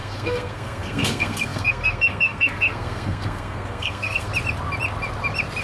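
A duckling peeping: runs of short, high chirps, about five a second, in two bouts with a short pause between. The first bout is the loudest.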